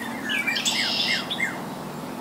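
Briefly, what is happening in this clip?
A songbird singing outdoors.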